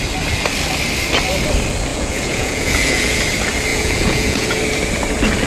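Trek Marlin 6 Gen 3 mountain bike ridden along a dirt trail: a steady low rumble of tyres and wind, with scattered clicks and rattles.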